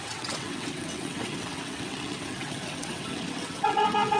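Small engines of an auto-rickshaw and a motorcycle running as they drive through floodwater. Near the end a vehicle horn sounds in a rapid string of short beeps, louder than the engines.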